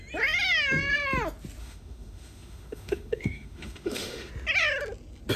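Domestic cat meowing in complaint while being held aloft: one long, wavering meow, then a shorter one near the end, with a few light knocks between.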